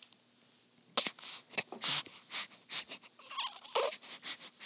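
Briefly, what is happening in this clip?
Newborn baby's short squeaky grunts and whimpers, about four of them, each falling in pitch.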